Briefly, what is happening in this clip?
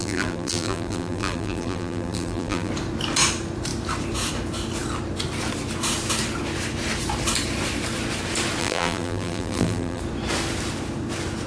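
Stainless-steel chopsticks clicking and tapping against ceramic bowls and dishes now and then during a meal, a few sharper clinks among them, over a steady low hum.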